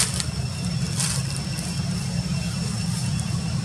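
A steady low engine rumble, with a thin, steady high tone above it and two short, high chirps, the louder right at the start and a fainter one just over a second in.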